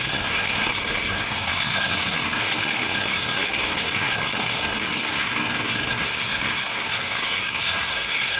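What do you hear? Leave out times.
OO gauge model locomotive (an N2 tank engine) running along the track, its small electric motor and gears giving a steady high whirr with a low rumble from the wheels on the rails.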